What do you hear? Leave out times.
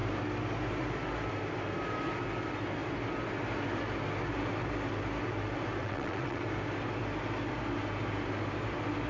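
UTB Universal 650 tractor's four-cylinder diesel engine running steadily under load, heard from inside the cab while it pulls a combinator (seedbed cultivator) across a field.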